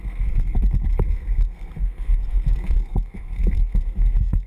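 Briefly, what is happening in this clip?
Mountain bike descending a rough dirt trail: a heavy, uneven rumble of tyres and wind buffeting the on-board camera microphone, with frequent sharp knocks and rattles as the bike hits roots and rocks.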